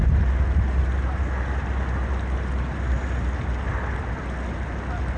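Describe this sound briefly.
A flock of Canada geese honking.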